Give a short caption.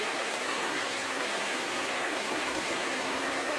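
O-gauge three-rail model trains running on the layout: a steady rolling noise of metal wheels on the track with the locomotives' motors.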